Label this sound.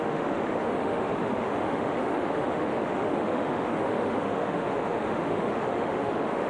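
ambient noise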